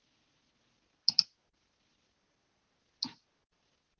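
Two computer mouse clicks against near silence: a quick double click about a second in, and a single click near the end.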